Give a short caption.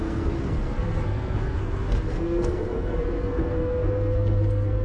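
Varla Eagle One electric scooter underway, with wind and road rumble on the microphone.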